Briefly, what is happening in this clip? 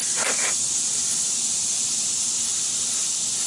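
Cold engine oil draining from the open drain-plug hole of the oil pan in a thin, steady stream, a continuous hissing splash into the catch pan. A few light clicks and knocks from handling come through at intervals.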